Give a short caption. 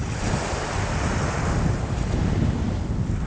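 Small waves washing onto a sandy shore.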